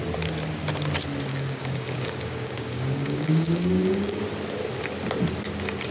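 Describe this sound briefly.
Small Lego Technic plastic pins and parts clicking and tapping as they are handled and pressed into place, in scattered faint clicks.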